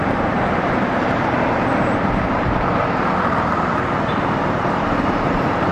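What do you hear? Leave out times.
Steady noise of a Kawasaki Bajaj Avenger 220 motorcycle riding slowly in traffic: its engine running, with road and wind noise on the bike-mounted camera's microphone.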